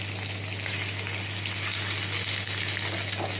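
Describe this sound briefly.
Taro-leaf parcels filled with gram-flour paste sizzling in hot oil in a kadai.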